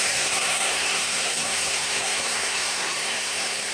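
Ground fountain firework (anar) hissing steadily as it sprays a column of sparks.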